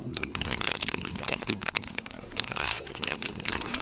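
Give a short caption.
Rain-like noise: a steady hiss crowded with small patters and ticks, over a low, dull murmur.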